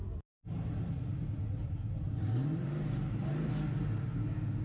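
A big-block V8 in a first-generation Chevrolet Camaro SS badged 502 runs at idle and is revved twice in quick succession about halfway through, the pitch rising and falling back each time.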